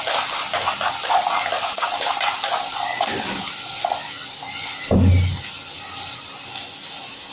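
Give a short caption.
Corn kernels sizzling in oil in a frying pan while wooden chopsticks stir them, ticking and scraping against the pan.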